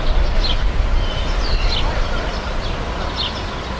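Songbirds chirping: short high calls, several each second, over a low uneven rumble.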